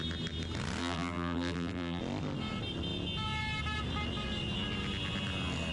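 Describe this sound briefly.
A procession of motorcycles riding past one after another.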